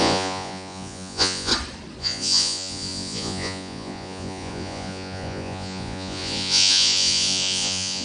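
Factory machine working on tubular-battery parts: a burst of hissing at the start and a longer one from about six seconds in, with several sharp metallic clinks about one to two seconds in.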